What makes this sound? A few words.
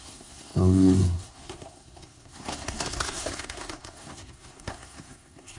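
door lock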